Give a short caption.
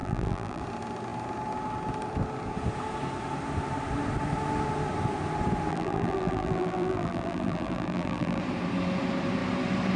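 PKP Intercity EP07 electric locomotive hauling a passenger train along the platform.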